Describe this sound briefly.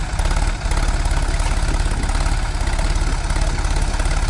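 Sonalika tractor's diesel engine running steadily, with a heavy low rumble.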